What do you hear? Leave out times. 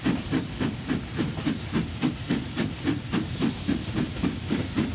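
Steam locomotive working under steam, its exhaust chuffing in an even beat over hissing steam. The beats quicken and grow louder as it picks up speed.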